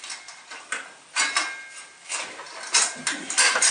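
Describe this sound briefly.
Metal engine parts and a bent metal tube clinking, scraping and rattling as they are handled and fitted.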